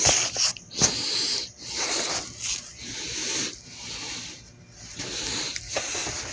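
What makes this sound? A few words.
breathing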